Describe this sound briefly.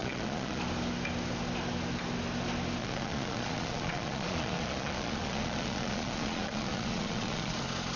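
Dorn 19-inch UV coater and its sheet feeder running: a steady mechanical hum, with a few low steady tones over an even wash of motor and blower noise.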